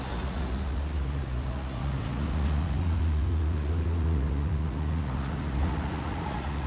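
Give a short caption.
Road traffic on a busy suburban street.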